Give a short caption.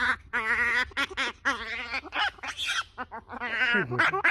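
Animal calls.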